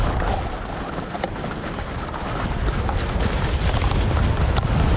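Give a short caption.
Wind buffeting a head- or mouth-mounted action camera's microphone during a fast ski descent, a steady low rumble, with skis hissing and scraping over tracked, chopped-up snow.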